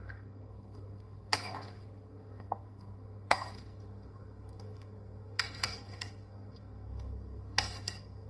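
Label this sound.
spoon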